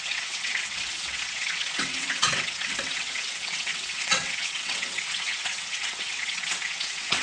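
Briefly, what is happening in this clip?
Whiting frying in a pan of hot oil: a steady sizzle with fine crackles.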